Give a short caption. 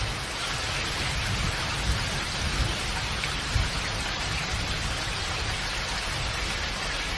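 Heavy rain pouring steadily during a thunderstorm.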